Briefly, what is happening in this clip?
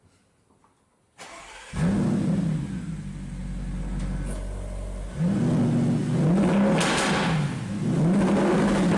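Audi RS6 Avant Performance twin-turbo V8 starting with a sudden loud flare, idling.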